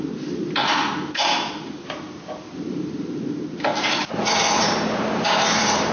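Hand ratchet wrench tightening bolts on a metal table frame: several short bursts of ratchet clicking as the handle swings back and forth, with light metal-on-metal clinks.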